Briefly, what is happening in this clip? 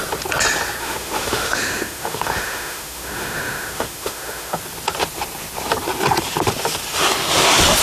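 A plastic 12-volt socket cap being worked and pushed into a hole in a car's footwell floor under the pulled-back carpet: scattered small clicks and rustles. Between them, soft breathing through the nose.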